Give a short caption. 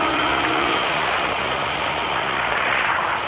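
Motorcycle engine running while riding.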